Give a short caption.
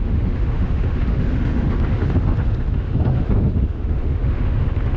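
Wind rushing over a helmet- or body-mounted action camera's microphone as a mountain bike descends a trail at speed, with the bike clattering and knocking over bumps.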